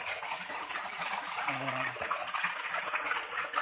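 Small waterfall pouring into a rock pool: a steady rush and splash of falling water. A brief low hum sounds about halfway through.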